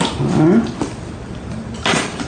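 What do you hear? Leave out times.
Cardboard shipping box being slit and opened by hand: scraping and rustling.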